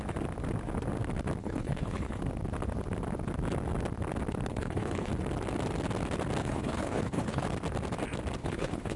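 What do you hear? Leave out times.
Motorboat engine running steadily with the boat under way, mixed with wind noise on the microphone.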